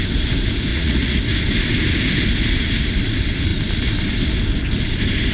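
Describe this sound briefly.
SYM GTS 250 scooter's single-cylinder engine running steadily at cruising speed, under a constant rush of wind and road noise on the camera microphone.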